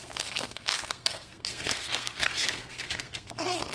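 Canadian polymer banknotes being handled and counted, then slid into a clear plastic cash envelope. The sound is a run of crisp, irregular rustling and crinkling with quick flicks of the notes.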